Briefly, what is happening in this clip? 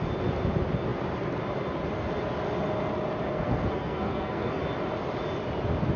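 Low, steady rumble of ship engines, with gusts of wind on the microphone and a faint steady high tone above it.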